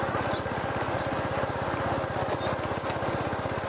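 Small motorbike engine running steadily while riding, a rapid even low putter with road and wind noise over it.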